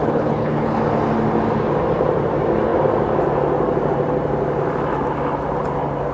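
EMD SD70MAC diesel-electric locomotive approaching at low speed, its 16-cylinder two-stroke EMD 710 diesel engine running with a steady drone.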